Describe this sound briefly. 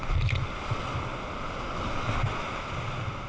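Whitewater rapids rushing and crashing around a kayak, with spray hitting the camera and frequent dull thumps as waves break over the boat. The sound cuts off abruptly a few times.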